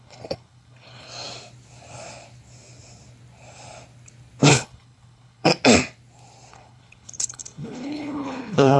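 Domestic cat meowing: two short calls about halfway through, then a long drawn-out meow near the end that rises and falls in pitch and is the loudest sound.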